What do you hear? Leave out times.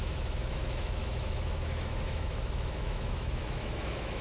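A truck's engine and road noise heard from inside the cab while driving: a steady low drone whose pitch shifts a little as the revs change.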